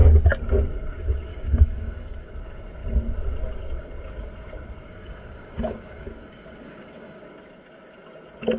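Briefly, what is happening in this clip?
Muffled underwater sound of a swimming pool picked up by a submerged camera during underwater rugby.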